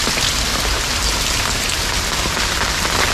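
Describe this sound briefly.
Heavy rain falling on an open umbrella overhead and on the surrounding forest leaves: a dense, steady patter of drops.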